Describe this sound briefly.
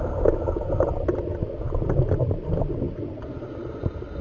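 Muffled underwater sound picked up through a camera housing on a scuba dive: the diver breathing through a regulator, with rushes of exhaled bubbles.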